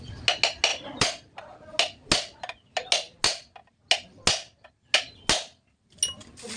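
Metal punch being hammered onto brake-lining rivets to set them, with the rivet heads held on a homemade anvil: about a dozen sharp metallic strikes, often in quick pairs, stopping a little over four and a half seconds in.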